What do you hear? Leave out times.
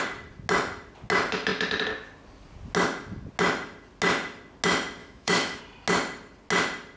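Hand hammer striking red-hot steel rebar on an anvil, shaping the bar's end.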